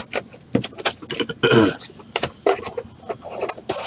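Trading cards and their packaging being handled on a tabletop: a run of irregular small clicks and taps with brief sliding rustles.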